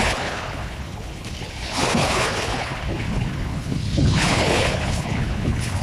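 Small waves washing in on a shingle beach, three swells of surf about two seconds apart, over a steady rumble of wind on the microphone.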